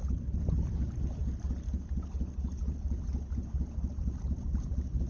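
Steady, fluttering low rumble of a boat under way on a river, with wind buffeting the microphone.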